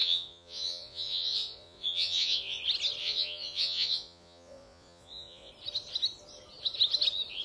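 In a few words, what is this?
bird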